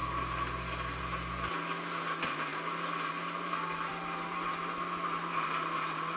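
Electric countertop blender running steadily, grinding shallots, soaked dried chillies and dried shrimp into a paste for sambal.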